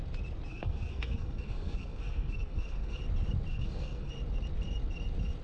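An over-tightened bicycle chain with no slack squeaking in a high, even pulse several times a second as the bike is pedalled, over low wind and road rumble. Two sharp clicks come about a second in.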